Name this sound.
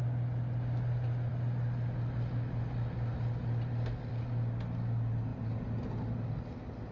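truck engine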